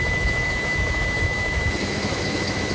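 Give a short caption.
Helicopter turbine engines and rotors running in flight, heard from on board: a dense steady rumble under a constant high whine.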